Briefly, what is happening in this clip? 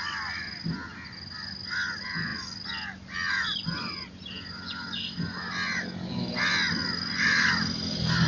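A flock of crows cawing continuously, many short harsh calls overlapping as they gather to feed on scattered bread.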